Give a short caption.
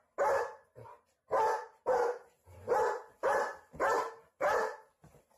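German Shepherd barking at a pillow being swung near it.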